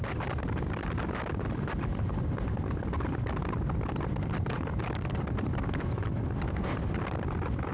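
Heavy wind buffeting the microphone of a camera riding on a moving scooter: a loud, steady rumbling rush of noise.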